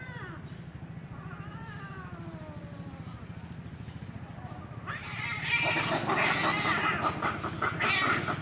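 Two cats in a standoff: drawn-out, wavering yowls, then a loud, ragged burst of fight screeching about four and a half seconds in as they grapple.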